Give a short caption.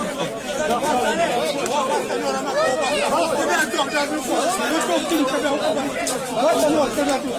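Several people talking and calling out at once: a steady chatter of overlapping voices.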